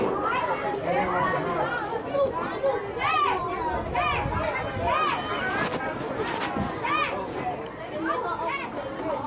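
Overlapping voices of children and adults talking and calling out across an outdoor field, with a few sharp knocks or claps about five and a half to six and a half seconds in.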